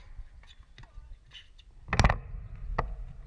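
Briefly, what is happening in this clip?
Tennis rally: a few sharp pops of the ball being struck and bouncing.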